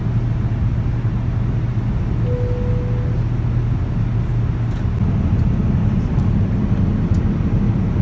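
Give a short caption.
Steady cabin noise of a Boeing 787-9 airliner in flight: a low rumble of engines and airflow.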